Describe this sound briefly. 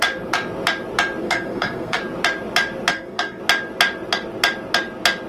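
Hand hammer forging a glowing block of hot wrought iron on a steel anvil.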